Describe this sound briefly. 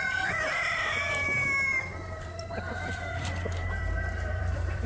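A flock of chickens clucking and calling.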